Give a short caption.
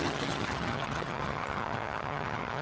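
Busy street traffic noise: a steady loud rush with a low engine hum from vehicles running close by.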